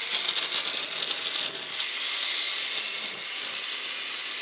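Electric countertop blender running at full speed, puréeing roasted tomatillos, chiles, onion and garlic with water into green salsa. The sound is a little rougher in the first two seconds while the chunks break up, then runs steady.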